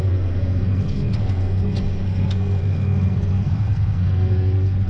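John Deere 9620T tracked tractor's 500 hp engine running steadily under load while pulling a 30-foot reel disk, heard from inside the cab as a constant low drone. A few light ticks sound about one to two and a half seconds in.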